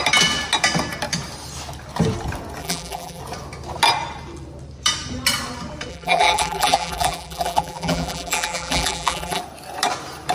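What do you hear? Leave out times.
A metal spoon stirs a runny sauce in a glass measuring cup, clinking and scraping against the glass in irregular sharp taps.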